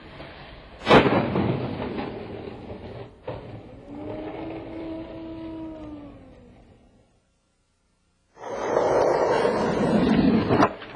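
Raw skateboarding audio: a loud crack of a skateboard hitting the ground about half a second in, then wheels rolling away and fading, with a held tone in the middle that bends up and falls away. After a sudden cut to silence, another stretch of rolling noise begins with a click near the end.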